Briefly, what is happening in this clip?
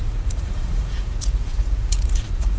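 Small, sharp metallic clicks and taps from a thin metal display back plate being handled and fitted onto an iPhone 6s Plus replacement screen.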